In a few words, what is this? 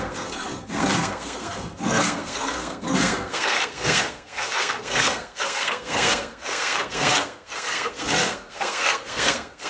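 hand saw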